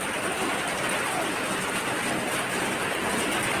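Steady rushing of fast-flowing floodwater pouring across a road, mixed with heavy rain.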